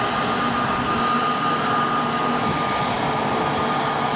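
Airbus A320neo jet engines running at taxi power: a steady rushing noise with a constant high whine.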